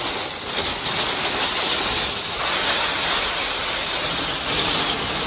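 Strong wind with heavy rain: a steady rushing noise that swells and eases a little.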